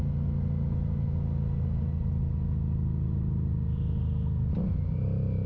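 Harley-Davidson Street 500's 500 cc V-twin engine, fitted with an aftermarket exhaust, running steadily under way at cruising speed, with a brief change in the sound about four and a half seconds in.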